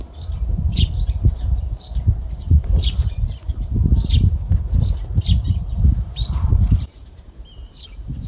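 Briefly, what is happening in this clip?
Small birds chirping over and over in short, high, falling calls.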